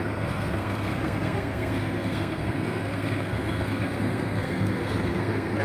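A steady, unbroken low engine hum with a constant rumble of background noise.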